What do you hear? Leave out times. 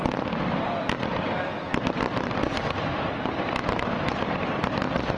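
Fireworks display: aerial shells bursting in a dense, continuous barrage, many sharp cracks and bangs in quick succession.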